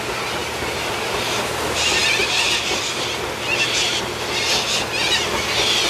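A flock of white cockatoos screeching in harsh bursts, several times from about one and a half seconds in. Beneath them runs the paddle boat's steady low engine hum.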